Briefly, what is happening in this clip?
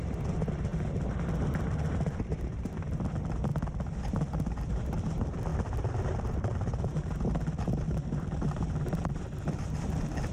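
Skis running over packed snow, picked up through a camera mounted on the ski: a loud, constant scraping rumble with a crackly chatter and wind buffeting the microphone.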